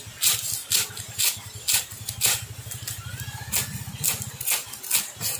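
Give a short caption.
Cleaver chopping green herbs on a thick wooden chopping block.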